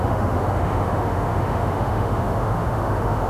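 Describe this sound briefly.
Steady low outdoor background rumble.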